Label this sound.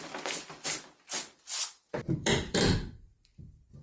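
brush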